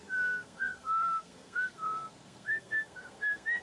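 A person whistling a tune: a string of short notes that step up and down, with small gaps between them.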